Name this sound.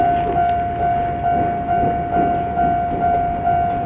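crossing bell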